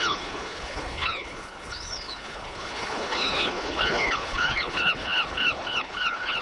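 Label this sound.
gull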